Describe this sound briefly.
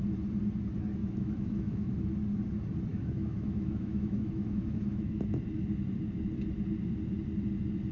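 Steady low rumble and hum inside an airliner's cabin as it taxis after landing.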